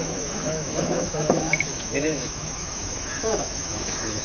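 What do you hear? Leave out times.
Steady, high-pitched chorus of insects.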